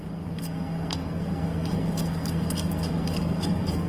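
Light metallic clicks and ticks from a steel bolt with split lock washer and flat washer being handled and threaded by hand into an air spring's upper mounting bracket, over a steady low background hum.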